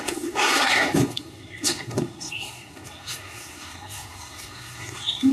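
Leaves of a Sanh Nam Điền fig bonsai rustling as they are stripped off by hand, with one loud rustle about half a second in and a few small snaps after it. A short low hum starts near the end.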